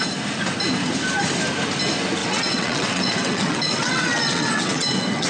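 Small amusement-park train running along its track: a steady rumble with light, repeated clicks of the wheels on the rails.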